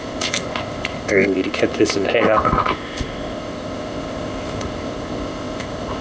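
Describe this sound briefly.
Steady room hum with a few short, sharp taps and clicks from small hobby tools and masking tape being handled on a wooden workbench.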